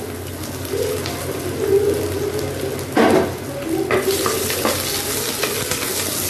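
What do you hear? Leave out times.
Freshly added sliced onions sizzling in hot oil in a clay pot, stirred with a wooden spatula.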